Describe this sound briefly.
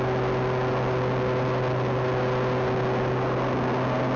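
R/C T-28 Trojan model airplane's motor running loudly and steadily in flight, heard through the plane's onboard wing camera with air rushing past.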